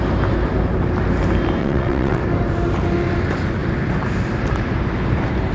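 Steady low outdoor rumble with a faint constant hum, from distant road traffic and wind on the microphone.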